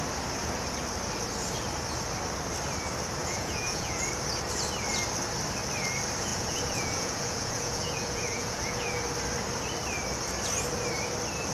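Steady, high-pitched insect chorus, with a run of short, falling chirps between about three and eleven seconds in.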